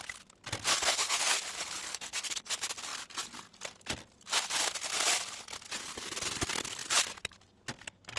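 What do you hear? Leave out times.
Dehydrated vegetable flakes crackling and rustling as they are scraped and brushed off a silicone mesh dehydrator sheet and wire trays. Scattered clicks come first.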